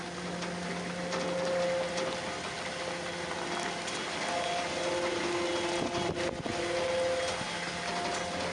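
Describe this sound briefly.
Tow vehicle's engine running with tyres crunching over gravel as it pulls a sailboat on a trailer.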